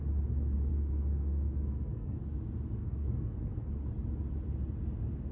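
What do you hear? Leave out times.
Steady low rumble of a car driving on a freeway, heard from inside the cabin: engine and tyre noise on wet pavement.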